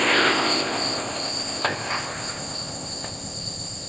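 The echo of a 6mm ARC rifle shot dies away over the first second, over a steady high chirping of insects. A faint sharp ping comes about two seconds in: a distant steel target being hit.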